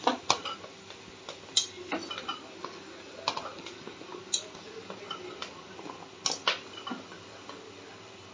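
Chopped sponge gourd (nenua) pieces being pushed by hand off a steel plate into a pressure cooker. There are scattered light clicks and taps as pieces and fingers strike the metal, irregularly spaced with short gaps between them.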